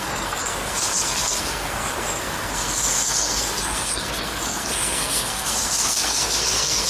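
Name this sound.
goldfinch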